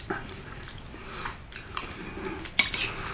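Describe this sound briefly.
Metal fork and spoon clinking and scraping against a ceramic bowl as chicken noodles are scooped, in scattered sharp clinks, with chewing between them.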